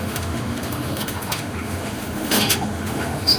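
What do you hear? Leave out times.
Scattered metal clinks and knocks from a crankshaft being set up and clamped in a lathe, steel parts and tools striking the fixture and chuck.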